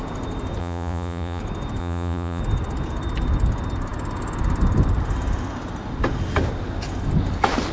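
Bicycle riding over a paved path: wind buffeting the microphone over the rumble of the tyres, with a few sharp clicks near the end.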